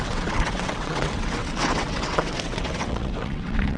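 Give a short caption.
Wind buffeting the camera's microphone while riding, a gusting low rumble over steady road noise.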